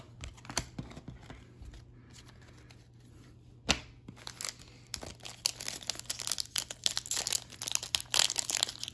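Plastic wrapper of a Panini Prizm baseball card retail pack crinkling and tearing as it is ripped open by hand. Light clicks and taps of card handling come first, with one sharp click about three and a half seconds in. The crinkling starts about four and a half seconds in and grows louder toward the end.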